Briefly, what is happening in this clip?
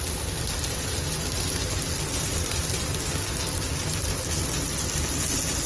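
Beef burger patty with a slice of cheddar sizzling steadily in a cast-iron skillet.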